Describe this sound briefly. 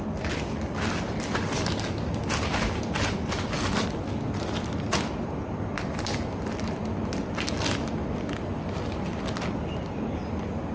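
A clear plastic food bag crinkling and rustling in the hands as seasoned chicken breast is put into it and the bag is squeezed and closed.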